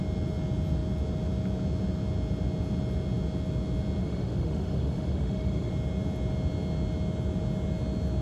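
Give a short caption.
Cabin noise of an Embraer 195 airliner heard from a window seat by the wing: the steady roar of its GE CF34-10E turbofans during the climb after takeoff, with a thin engine whine on top.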